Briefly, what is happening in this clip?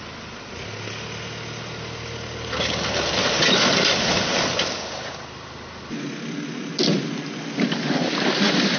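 Subaru estate car's engine revving in three long surges as it strains to tow a mired tractor out of water on a rope, with a few sharp knocks in between.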